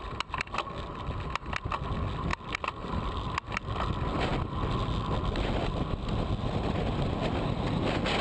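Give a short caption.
Wind rushing over the microphone of a camera on a moving road bike, with tyre noise on pavement.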